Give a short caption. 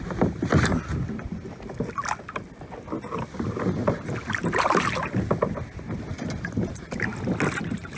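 Lake water lapping and splashing against a Hobie Compass kayak in scattered bursts.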